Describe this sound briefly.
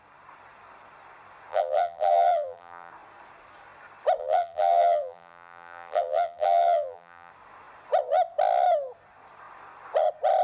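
Spotted dove cooing in the fast, insistent 'thúc gù' style.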